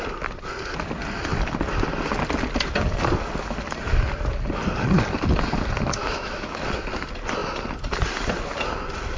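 Mountain bike riding over a rough, rooty trail: steady noise, strongest low down, with many irregular knocks and rattles from the bike.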